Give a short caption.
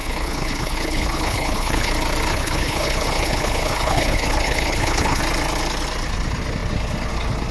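Scania R410 truck's 13-litre six-cylinder diesel idling steadily.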